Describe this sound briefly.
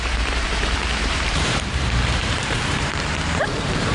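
Steady rain falling.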